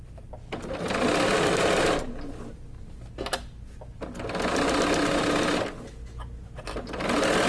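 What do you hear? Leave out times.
A domestic sewing machine fitted with a walking foot stitches a binding strip through thick quilted layers.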